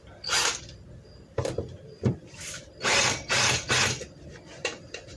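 Cordless drill-driver spinning in several short bursts as it backs out the cover screws of a molded-case circuit breaker to open it.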